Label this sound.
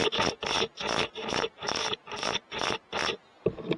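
scraping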